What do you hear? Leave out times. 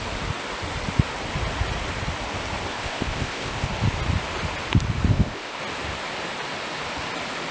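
Mountain stream rushing over rocks, a steady hiss of water, with scattered low thumps.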